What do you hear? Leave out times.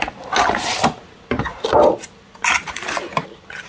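Cardboard box and clear plastic packaging being handled: rustling, scraping and crinkling.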